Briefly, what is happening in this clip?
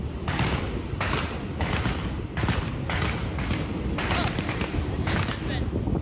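Freight train of autorack cars rolling through a grade crossing.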